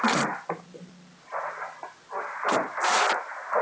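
Handling noise from a phone camera being picked up and repositioned: soft scattered rustles and light knocks, with one sharp click nearly three seconds in.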